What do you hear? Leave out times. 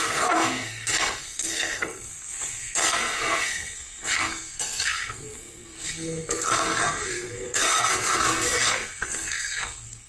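A metal spatula stirs and scrapes a potato and jackfruit curry around a metal kadhai in repeated strokes.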